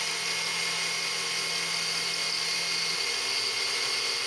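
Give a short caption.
PM-940 CNC milling machine taking a finish pass in 6061-T6 aluminium with a 5/8-inch three-flute carbide end mill under flood coolant: the spindle whines steadily as the cutter chews through the metal.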